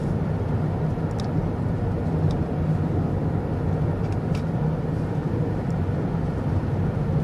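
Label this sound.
vehicle engine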